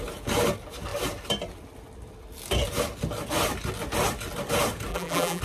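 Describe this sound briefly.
Cabbage being shredded on a hand slicer.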